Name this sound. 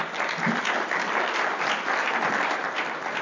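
applause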